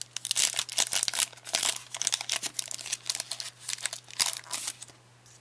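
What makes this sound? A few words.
booster pack wrapper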